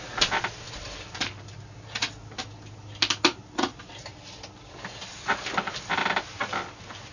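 Light plastic clicks and taps as a model railway buffer stop is handled and clipped onto the end of OO gauge track, with a cluster of sharp clicks a little over two and a half seconds in as it is pressed into place.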